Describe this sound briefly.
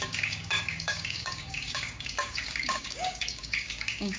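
Food frying in a pan while a metal utensil stirs it, scraping and clinking against the pan in quick, irregular clicks.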